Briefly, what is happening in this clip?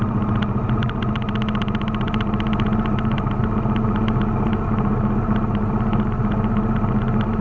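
Motorcycle engine running steadily at riding speed.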